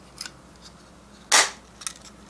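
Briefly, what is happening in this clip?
Hard plastic gashapon capsules being handled: scattered clicks and snaps of plastic shells, a few of them sharp.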